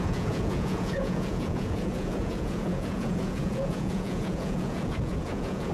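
Railway train running along the track: a steady rumble with wheel noise on the rails.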